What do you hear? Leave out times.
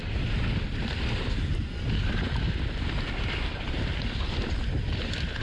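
Rushing wind buffeting the camera microphone as a Specialized Demo downhill mountain bike rolls fast over loose pumice dirt, with tyre rumble and a few short knocks over bumps.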